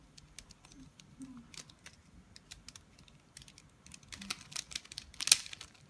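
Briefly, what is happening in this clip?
A 3x3 mirror cube being turned by hand: a quick, irregular run of plastic clicks and clacks as its layers are twisted.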